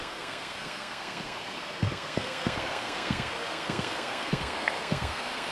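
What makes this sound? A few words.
footsteps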